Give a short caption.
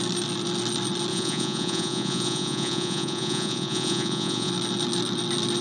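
Restored Edison Model D phonograph spring motor running on its own, its governor spinning.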